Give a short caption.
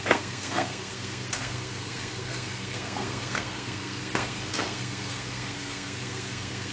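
Chicken sizzling in a masala gravy in a nonstick frying pan over low heat. A spatula stirs and scrapes through it, tapping against the pan now and then.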